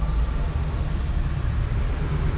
新吉里竹圍子社區, Huwei Township - in the Park
Firecrackers and fireworks, Matsu Pilgrimage Procession